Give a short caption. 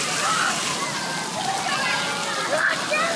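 Splash-pad water jets spraying and splattering onto wet pavement.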